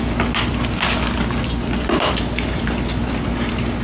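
Candy canes being eaten: a handful of faint clicks and crunches of hard candy, over a low steady hum.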